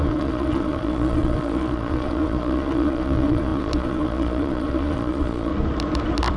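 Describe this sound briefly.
Bicycle rolling steadily on asphalt: a constant tyre hum with wind rumble on the handlebar camera's microphone, and a few sharp clicks from the bike.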